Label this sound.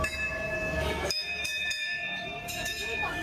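temple bell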